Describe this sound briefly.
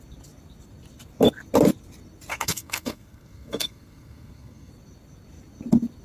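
Handling noise of a small motor and plastic tube being picked up, turned and set down on a table: scattered clicks and knocks.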